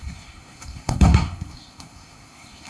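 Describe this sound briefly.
A football being kicked and knocked about on artificial grass.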